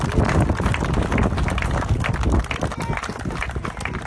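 A small crowd applauding, many hands clapping at once.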